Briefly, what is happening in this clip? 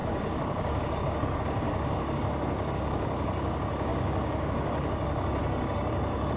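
Caterpillar C9 ACERT inline-six diesel engine of a 2004 Neoplan AN459 articulated bus running steadily, heard from inside the bus, with a few faint rising and falling whines.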